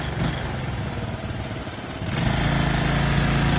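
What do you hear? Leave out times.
Honda Helix 250 cc scooter's single-cylinder engine.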